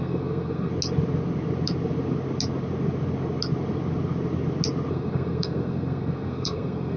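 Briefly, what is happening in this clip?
Computer mouse clicking.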